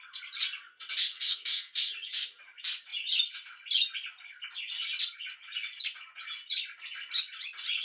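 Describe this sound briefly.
Pet budgerigars chattering and chirping without a break, a fast stream of warbling notes.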